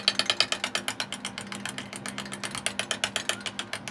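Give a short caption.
Eggs being beaten with a metal utensil in a stainless steel tumbler.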